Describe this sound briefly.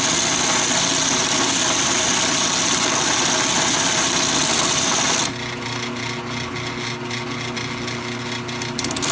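Drill press spinning a coarse sanding drum with a steel axe head pressed against it: a steady motor hum under a loud grinding hiss.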